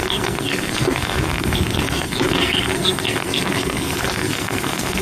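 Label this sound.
chirping animals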